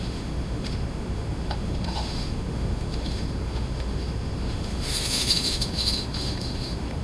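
Sauced jjolmyeon noodles squishing softly as they are tipped from a glass mixing bowl into a serving bowl, with a few faint clicks. About four and a half seconds in, a plastic shaker is shaken over the noodles in a brief rustling burst, the loudest sound here.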